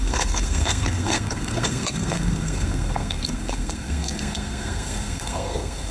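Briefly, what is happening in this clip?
A person chewing and biting food close to the microphone, with many scattered sharp clicks over a low steady rumble.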